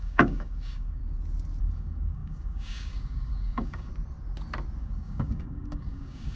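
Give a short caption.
Folding knife scraping and cutting into red cable insulation to strip it by hand: a string of short clicks and scrapes.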